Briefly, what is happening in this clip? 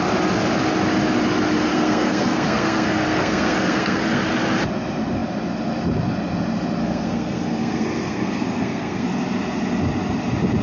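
JCB 3DX backhoe loader's diesel engine running steadily, with a steady hum.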